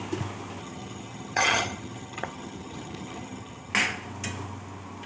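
Kitchenware, a glass pot lid and a ceramic lid, clattering as it is set down on a granite countertop: two sharp knocks about two and a half seconds apart, the first the loudest, with a couple of lighter clicks.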